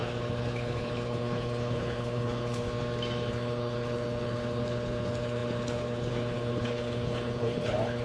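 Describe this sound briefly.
Steady electrical mains hum made of several constant tones. Under it are faint hoofbeats of a horse loping and circling on arena dirt.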